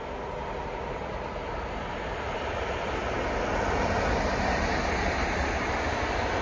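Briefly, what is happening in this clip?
SU42 diesel locomotive running as it approaches and passes, hauling a train of double-deck passenger coaches.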